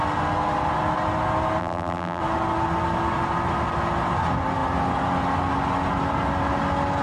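Toyota GR Supra engine running steadily under light acceleration, its pitch slowly climbing, dropping once about halfway through as if through a gear change, then climbing again.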